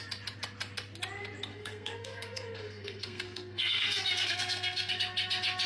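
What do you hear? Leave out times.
Caged cucak ijo (green leafbird) singing.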